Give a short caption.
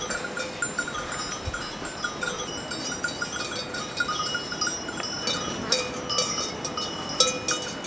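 Bells on a grazing flock of sheep, faint and irregular, several overlapping tones clinking and ringing as the animals move.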